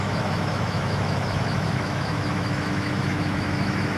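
A military patrol vehicle driving, its engine running steadily with a constant low hum.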